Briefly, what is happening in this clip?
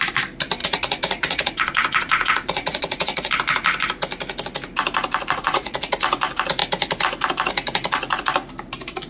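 Fast, continuous typing on a first-revision Razer BlackWidow mechanical keyboard with clicky blue switches, a dense run of sharp clicks with a couple of brief pauses. With PBT keycaps on O-rings and foam packed into the case, the clack of keys bottoming out is damped and mainly the switch clicks remain.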